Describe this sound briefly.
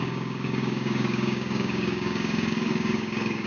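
Snapper rear-engine riding mower's small engine running steadily as the mower is driven.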